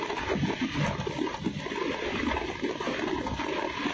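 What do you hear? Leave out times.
Fireworks display: a dense, continuous crackling and fizzing from many bursting shells and a fountain.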